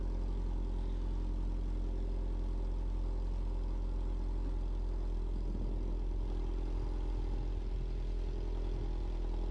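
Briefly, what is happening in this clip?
2009 Subaru Outback's boxer engine idling steadily through a newly fitted stainless steel cat-back exhaust.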